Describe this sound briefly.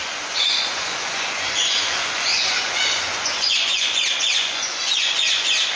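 Ring-necked parakeets calling in an aviary.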